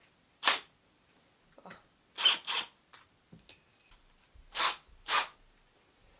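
Small hardware and a cordless drill being handled: about nine short, sharp clicks and rattles at irregular intervals, with a brief metallic ring about three and a half seconds in.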